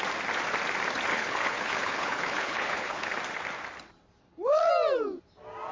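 A crowd applauding for about four and a half seconds, stopping abruptly. After a short silence comes one whistle-like tone that glides up and falls back, the loudest sound here, and then crowd noise starts up again near the end.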